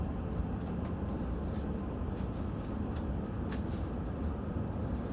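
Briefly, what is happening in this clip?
Steady low rumble of a Shinkansen train heard from inside the passenger car as it pulls out of the station and runs on, with a few sharp clicks.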